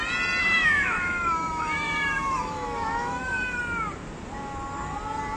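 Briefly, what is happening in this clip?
Two cats yowling at each other face to face: long, wavering wails that rise and fall in pitch.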